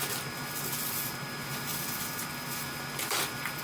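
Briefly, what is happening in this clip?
Velcro hair rollers being unwound and taken out of short hair: quiet rustling of hair and rollers with about ten sharp clicks and taps at irregular intervals, over a faint steady hum.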